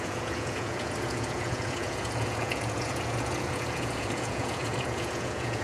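Water running steadily from a pipe into a glass aquarium tank, filling it slowly at low pressure.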